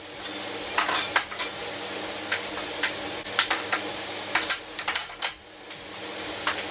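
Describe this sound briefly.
Crockery clinking and clattering: cups and plates being taken out of kitchen cupboards and set down, many sharp knocks and clinks over a steady low hum.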